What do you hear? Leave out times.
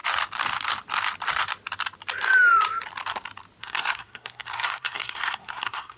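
Plastic Rubik's Cube being turned quickly by hand: a dense run of rapid clicking and clacking as its layers snap round.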